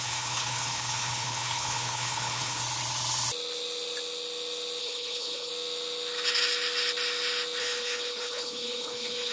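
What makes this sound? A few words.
airbrush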